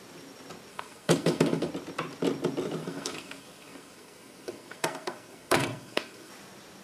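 Plastic LEGO Technic parts clicking and rattling as the magazine of a LEGO sniper rifle model is worked loose and pulled out. A few separate clacks follow as the plastic magazine is put down on a wooden table.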